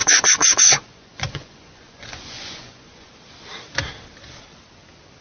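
A person making a quick run of about seven short hissing "ks-ks-ks" calls to a cat, followed by a few faint clicks.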